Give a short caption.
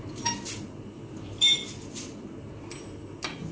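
Metal pizza cutter striking and rolling across a stone countertop while cutting dough strips into small squares: irregular sharp clicks and taps, some with a brief metallic ring.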